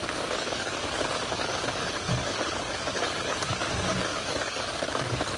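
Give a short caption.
Chicken pieces frying in a pan: a steady sizzle with small pops and clicks, mixed with the hiss of rain. The sound changes abruptly a few times.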